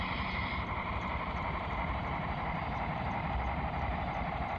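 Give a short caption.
Steady rolling rattle and rumble of HO scale model train wheels on the rails, heard from a camera riding on a flatcar pushed by a model locomotive.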